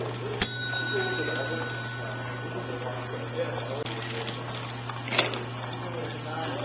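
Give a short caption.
Several small mechanical contraptions built from Lego, K'Nex and Meccano running together, heard as a steady low hum with irregular sharp clicks and knocks from their moving parts. A few short high-pitched tones come and go, with voices in the background.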